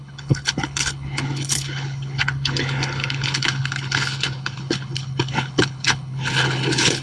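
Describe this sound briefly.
Keys jangling while a key scratches and picks at the plastic wrapping of a movie disc case, in irregular clicks and scrapes.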